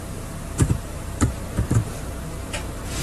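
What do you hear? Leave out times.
A few separate keystrokes on a computer keyboard, spaced irregularly as code is typed.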